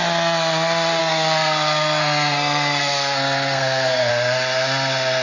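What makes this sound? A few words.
power tool engine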